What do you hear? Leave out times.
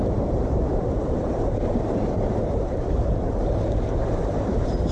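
Wind blowing across the microphone, with choppy bay water slapping and splashing against the rock wall, making a steady dense rush.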